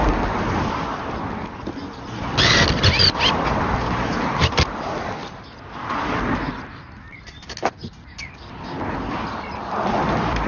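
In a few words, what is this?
cordless drill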